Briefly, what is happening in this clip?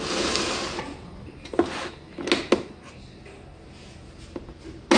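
Handling noise.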